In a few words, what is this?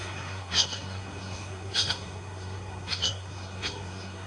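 barn swallow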